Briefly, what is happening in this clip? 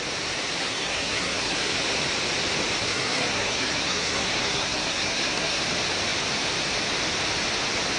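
Steady rush of a waterfall and the fast water of its rocky stream.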